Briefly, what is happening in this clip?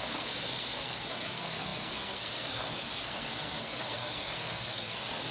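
Turbosol TM250E screed pump discharging: a loud, steady rush of air and screed mix blowing out of the delivery hose into the discharge hood, with a high hiss and a low hum beneath.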